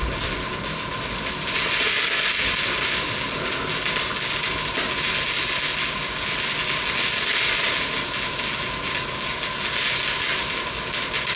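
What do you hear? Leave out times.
Food sizzling and crackling as it fries in a pan under a splatter screen, a steady hiss full of small spits that grows louder a few times.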